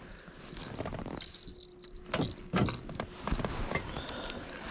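A few scattered sharp clicks and knocks with light jangling, about four over a few seconds.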